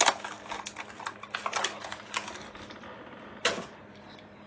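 Rapid, irregular clicks and crackles of a plastic blister pack and its card backing being handled and opened to free a diecast toy car. After a pause comes one more sharp click.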